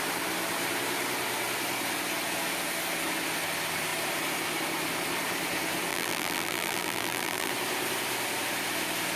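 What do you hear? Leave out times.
A sawmill's inline power-unit engine running steadily under a loud, even mechanical noise from the saw machinery.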